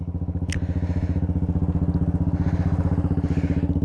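Honda Unicorn 160's single-cylinder engine idling steadily through its silencer, with a quick even exhaust pulse. A single short click is heard just under a second in.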